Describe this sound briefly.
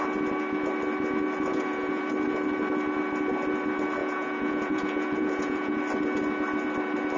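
Homemade motor-driven pulley-and-belt machine running steadily: a constant hum-whine of several pitches with a fast, irregular ticking and rattling over it.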